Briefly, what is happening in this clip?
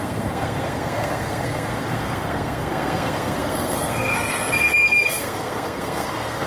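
Roadside traffic noise: a steady rumble of passing vehicle engines.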